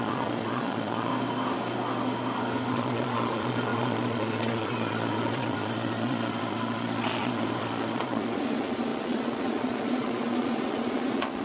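Steady whirring hum of kitchen machinery at a sandwich counter. A deeper hum underneath stops about eight and a half seconds in, and there are a couple of light clicks.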